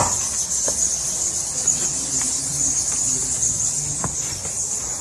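Steady high-pitched chirring of animals, with a few soft knocks and taps scattered through it.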